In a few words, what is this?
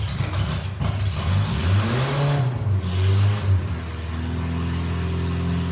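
car engine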